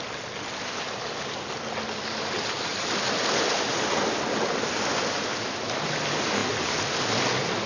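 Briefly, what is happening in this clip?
Waves and surf rushing, with wind buffeting the microphone, over the low drone of boat engines.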